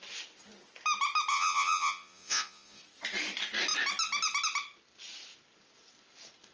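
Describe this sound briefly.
Six-week-old puppies play-fighting.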